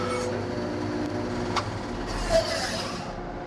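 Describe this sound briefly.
A workshop machine's electric motor running steadily with a hum and several constant tones, slowly getting quieter.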